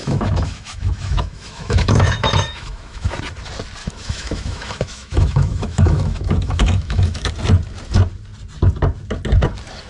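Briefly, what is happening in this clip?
Irregular knocks, clicks and rattles of objects and tools being handled.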